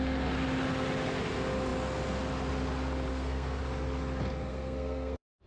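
Bobcat compact track loader's diesel engine running steadily at close range: a steady low hum with even pitched tones above it. It cuts off suddenly near the end.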